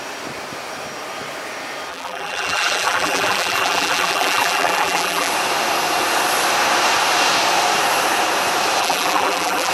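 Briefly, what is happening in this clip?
Jet engines of an Airbus A340-300, its four CFM56 turbofans, running at taxi power: a steady whine over a rushing noise.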